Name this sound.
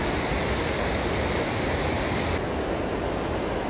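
rushing water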